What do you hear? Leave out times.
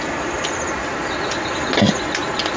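Dogs feeding together from a woven basket.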